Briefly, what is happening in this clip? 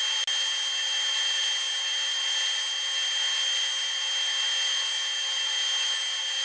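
Powermatic table saw running with a steady whine while a softwood board is fed over the blade in repeated passes to cut notches.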